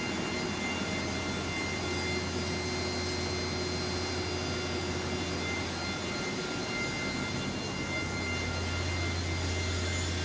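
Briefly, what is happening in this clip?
Zerma PU500 plastics pulverising system running.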